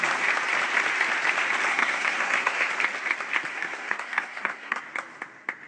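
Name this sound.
crowd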